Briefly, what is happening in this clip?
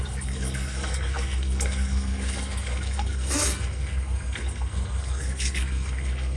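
Distilled water pouring from a plastic gallon jug through a funnel into a car's coolant reservoir.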